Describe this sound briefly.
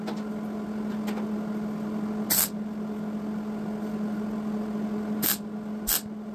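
MIG welder tacking sheet steel.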